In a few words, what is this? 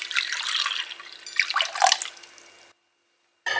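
liquid pouring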